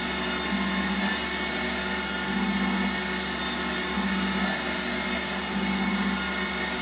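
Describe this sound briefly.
LIP 515 surface grinder running steadily, its wheel making spark-out passes over a steel part with no further downfeed as the table traverses back and forth.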